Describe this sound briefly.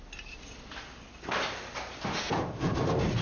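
Galvanized sheet-metal drive cleat being slid by hand onto the vertical seam of two rectangular duct sections: metal scraping and rattling in uneven strokes.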